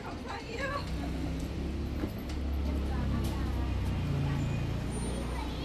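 A 2021 Edison Motors Smart 093 electric bus standing close by at the kerb, giving a steady low hum that swells about a second in and holds. People's voices are heard briefly near the start.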